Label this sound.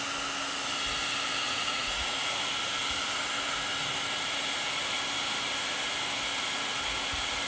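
hair dryer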